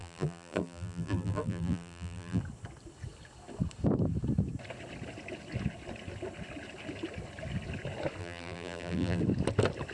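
Wind on the microphone and choppy water lapping against a fishing boat, with scattered clicks and knocks from fishing gear being handled. Low rumbling swells rise about three and a half seconds in and again near the end.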